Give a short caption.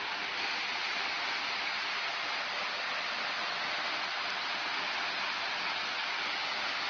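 Steady rush of a flood-swollen creek, with fast muddy water pouring over rocks and through standing trees, and rain falling.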